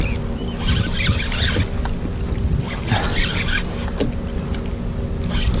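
A spinning reel being wound in three short spells of about a second each, over a steady low rumble, as a hooked bass is brought in to the kayak.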